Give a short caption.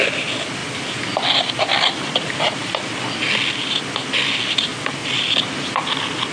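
Hook knife (spoon knife) cutting and scraping inside a green sycamore belt cup: a run of short, irregular scraping strokes with sharp clicks of the blade.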